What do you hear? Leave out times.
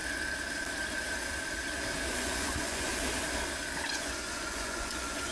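Rubber engine-bay hoses squeaking and rubbing as they are handled.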